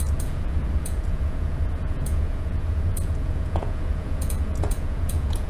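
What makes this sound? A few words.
computer mouse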